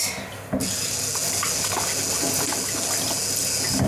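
Kitchen mixer tap turned on about a second in, water running steadily from the pull-out spout into a stainless steel sink, stopping at the end.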